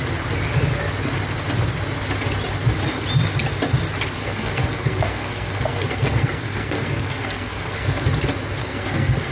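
Steady rain falling, with scattered individual drops pattering close by.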